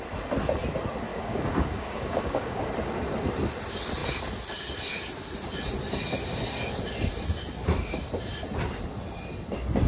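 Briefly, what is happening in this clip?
Passenger coach of a steam-hauled train running along the track: a steady rumble and clatter of the wheels on the rails.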